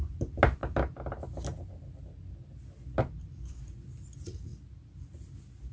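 A quick run of small clicks and knocks, then a single louder knock about three seconds in, from hands working a fly on a tying vise with the thread bobbin.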